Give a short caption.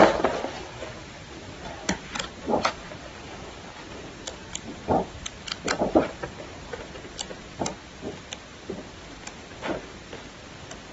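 Paper pages of a paperback book being turned by hand, a soft rustle or flick with each page.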